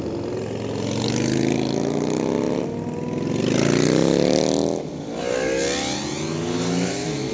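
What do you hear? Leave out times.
Motorcycle engines: a 2012 Honda CBR1000RR Fireblade's inline-four idling steadily.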